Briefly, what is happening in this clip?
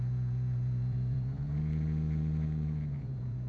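A 1020 kV brushless outrunner motor spinning the propeller of a homemade RC plane as it taxis, heard from on board: a steady motor whine whose pitch drops and rises several times as the throttle changes.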